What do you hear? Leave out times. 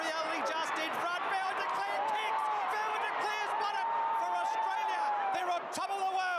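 A horse-race caller's excited call of a close finish, mostly unintelligible.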